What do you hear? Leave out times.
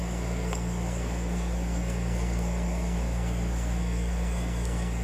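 A steady low machine hum, with a handful of faint sharp clicks as a screwdriver works the screws on a spinning reel's metal side plate.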